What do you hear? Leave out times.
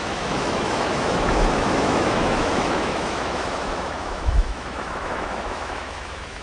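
Ocean surf washing in.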